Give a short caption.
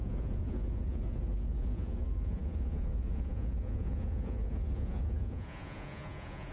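Passenger ferry's engines droning loudly in a deep, steady rumble inside the seated cabin.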